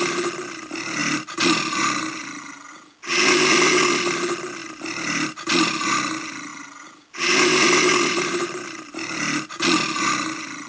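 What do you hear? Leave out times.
Brown bear roaring.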